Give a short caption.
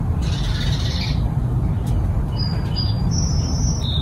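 Birds calling.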